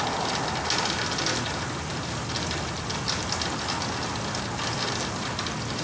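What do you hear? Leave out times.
Rain falling steadily, with close drops ticking on a nearby surface.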